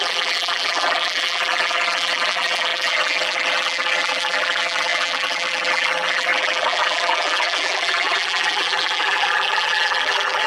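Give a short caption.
Piston aero engine of an early-aviation replica aircraft flying overhead: a steady, loud propeller drone whose pitch drifts slowly as the aircraft passes.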